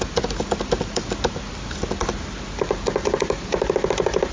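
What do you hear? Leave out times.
Keys of a 2016 MacBook Pro 13-inch butterfly keyboard pressed one after another.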